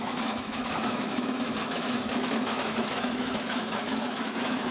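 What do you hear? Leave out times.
Small metal wheels of a hand-pushed cart rattling and knocking in irregular bursts over rough asphalt.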